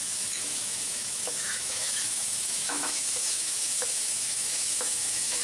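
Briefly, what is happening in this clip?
Shredded chicken, onion and tomato sizzling in oil in a non-stick pan, with a steady high hiss. A wooden spatula stirs through it, scraping and tapping on the pan in short, irregular strokes.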